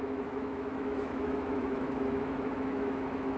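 Ventilation fans running: a steady mechanical hum with two steady low tones over a rushing of air.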